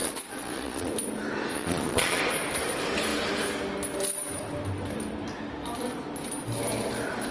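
Steel chains hanging from a barbell clinking and rattling against the gym floor as the bar is lowered and pressed back up, with a louder rattle about two seconds in.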